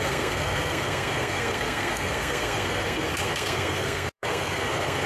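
Hot cooking oil sizzling steadily in a wok after the fried potato patties have been lifted out, with a few light clicks of the wire spider strainer about three seconds in. The sound cuts out for an instant about four seconds in.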